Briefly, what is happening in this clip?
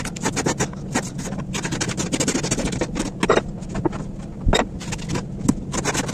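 Kitchen knife chopping vegetables on a wooden cutting board: quick runs of light taps broken by short pauses, with a few sharper single knocks.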